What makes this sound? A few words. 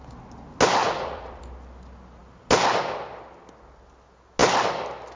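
pistol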